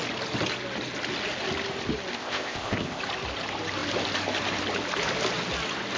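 Longtail boat engine running steadily, with wind and water noise around it.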